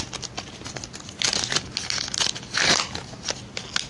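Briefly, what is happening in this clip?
Paper sticker-pack wrapper being torn open and crinkled, in three short ripping bursts.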